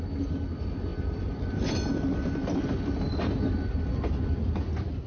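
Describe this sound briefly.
Old ex-Rio Grande diesel locomotive running as it rolls slowly past pulling flatcars.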